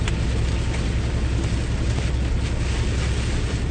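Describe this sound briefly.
Inside a semi truck's cab at highway speed in heavy rain: a steady low rumble of engine, tyres and wind, with a constant rush of rain and scattered sharp ticks of drops striking the windshield.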